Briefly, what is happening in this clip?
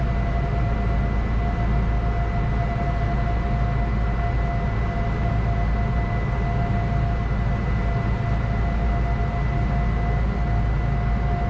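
Steady hum of a stopped narrow-gauge electric train's onboard equipment, heard inside the driver's cab, with a constant whine on top.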